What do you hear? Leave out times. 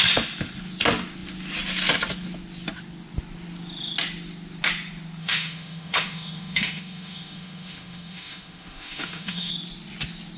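Insects trilling steadily in two high continuous tones.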